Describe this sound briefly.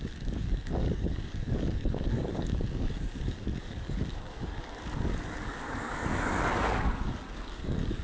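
Bicycle riding on a snow-covered road: a steady rumble of tyres on packed snow and wind buffeting the microphone.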